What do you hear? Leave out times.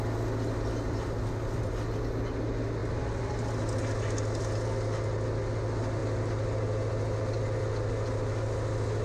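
New Holland tractor engine running steadily, heard from on board the tractor.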